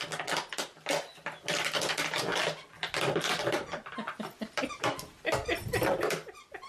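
A thick plastic water bottle crackling and clicking in irregular bursts as a miniature schnauzer bites and chews it.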